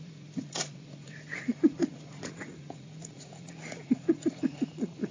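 Small hands patting and tapping on a cardboard toy box and picking at wrapping paper, in light quick taps: a few about one and a half seconds in and a denser run near the end.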